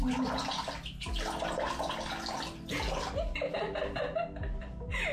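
Water splashing as a face is rinsed with the hands, in three bursts over about three seconds, then a woman laughing near the end.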